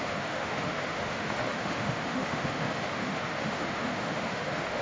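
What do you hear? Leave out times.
Fast mountain creek rushing and splashing over rock slabs in small white-water cascades, a steady, unbroken rush of water.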